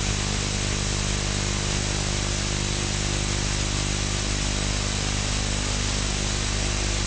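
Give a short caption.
Steady hiss with a low electrical hum underneath, unchanging throughout, with no other sound.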